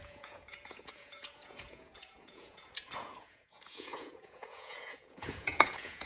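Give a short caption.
A metal spoon scraping and clinking on an enamel plate as food is scooped up, in irregular bursts with mouthfuls chewed in between.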